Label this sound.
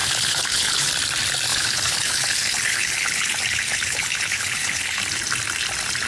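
water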